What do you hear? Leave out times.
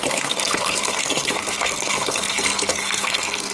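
Scattered knocks and handling sounds from hands working boiled chickpeas in a plastic bowl.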